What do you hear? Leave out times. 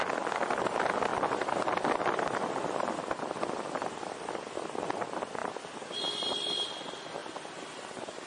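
Steady rush of wind over a roof-mounted action camera's microphone.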